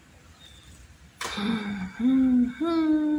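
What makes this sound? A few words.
voice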